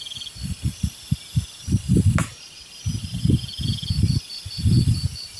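Wind gusting against the microphone in irregular low rumbles, over a steady pulsing chirp of night insects such as crickets. One sharp click about two and a half seconds in.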